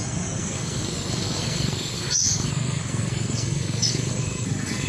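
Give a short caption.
Outdoor woodland ambience.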